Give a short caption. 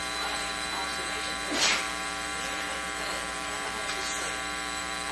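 Loud, steady electrical mains hum with a buzzing stack of overtones, cutting in abruptly. A woman's voice asking a question is faintly audible beneath it.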